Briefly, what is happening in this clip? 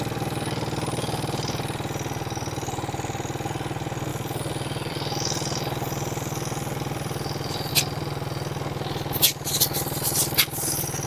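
A vehicle engine running at a steady pace while travelling.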